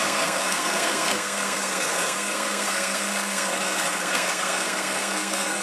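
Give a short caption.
Electric blender running, loud and steady, blending fresh watermelon with strawberry lemonade and mezcal.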